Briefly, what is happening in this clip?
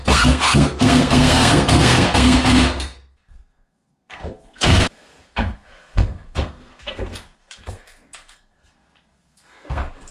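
Cordless driver running in two long bursts, driving screws through a wall cabinet into the wall.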